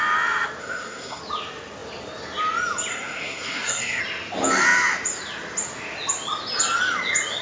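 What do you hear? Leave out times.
Outdoor birdsong.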